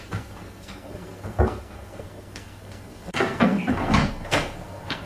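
Refrigerator door being opened, with a click about one and a half seconds in, then a run of knocks and rattles from the door and shelves about three and a half seconds in.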